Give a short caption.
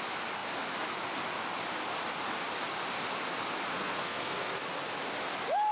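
Steady roar of a whitewater rapid.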